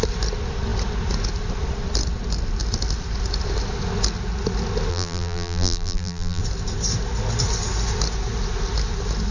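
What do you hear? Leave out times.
Wind rushing over a GoPro's microphone on a bicycle at criterium race speed: a loud, steady low rumble with tyre and road noise, and many short sharp clicks and rattles.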